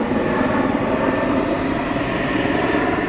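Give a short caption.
Cessna 560 Citation Encore's twin Pratt & Whitney Canada PW535 turbofans whining at taxi power as the jet rolls along the taxiway.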